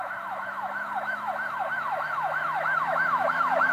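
Police siren in its fast yelp mode, the pitch sweeping up and down about three times a second and growing louder.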